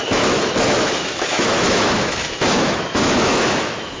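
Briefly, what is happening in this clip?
A homemade firecracker mat going off: a fast, nearly continuous barrage of firecracker bangs at very high level, with only a few brief lulls. Short whistles are heard now and then among the bangs.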